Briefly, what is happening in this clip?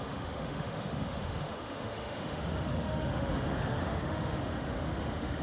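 Jet engines of an Aegean Airlines Airbus A320-family airliner spooling up as it begins its takeoff roll.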